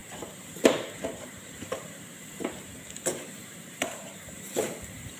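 Wooden spatula knocking and scraping against a non-stick cooking pot while stirring thick mashed potato filling, in irregular knocks about two a second.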